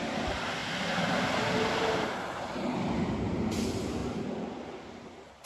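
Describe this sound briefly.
A Seagrave fire engine drives past on an emergency response.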